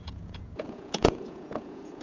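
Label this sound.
hand tools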